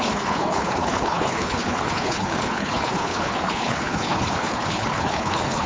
00061 - BONREPOS, 31500 Toulouse, France - boat lock
water, boat lock, road traffic, person speaking
pedestrian crossing, skateborder
Capatation ZOOMh4n